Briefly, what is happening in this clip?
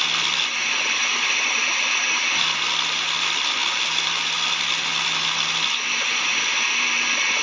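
Milling machine running.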